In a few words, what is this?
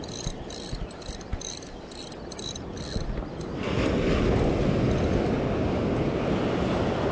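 fishing reel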